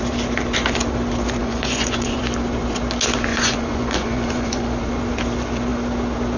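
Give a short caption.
Photocards being handled in a ring binder's plastic pocket pages: soft rustling and sliding of cards in and out of the sleeves, with scattered small clicks and taps.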